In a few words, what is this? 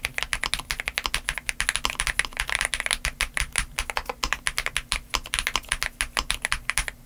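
mechanical keyboard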